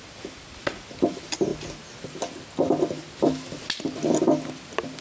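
Wire whisk stirring flour and cocoa into thick chocolate batter in a glass bowl: soft scraping, with four sharp knocks of the whisk against the bowl.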